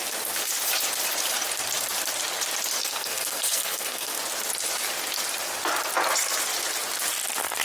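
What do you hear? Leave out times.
Spring rolls deep-frying in hot oil in a wok.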